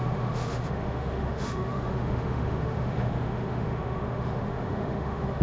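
A sportfishing boat's engines run steadily, a low drone with a constant hiss of water and wind. Two short hissing bursts come about a half and one and a half seconds in, and a single sharp knock comes near the end.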